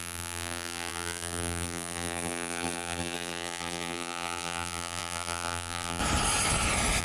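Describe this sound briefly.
Jakadofsky Pro 7000 model gas turbine driving a scale Lama helicopter in flight: a steady high turbine whistle over a lower tone and the rush of the rotor.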